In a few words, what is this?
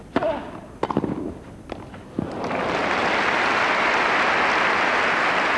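tennis rally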